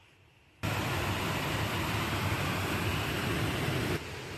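A loud, steady rushing noise, even and without any pitch, that cuts in abruptly about a second in and steps down to a quieter level near the end.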